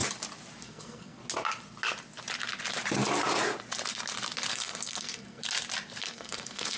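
Thin plastic wrapping crinkling and crackling in the fingers as a small blind-bag toy capsule is unwrapped, with a louder stretch of crinkling about two and a half seconds in.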